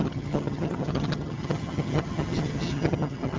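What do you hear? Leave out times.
Strong wind buffeting the microphone aboard a small sailboat in choppy water, a steady rumble broken by frequent crackling gusts.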